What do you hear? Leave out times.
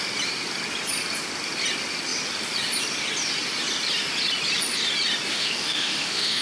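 Evening insect chorus.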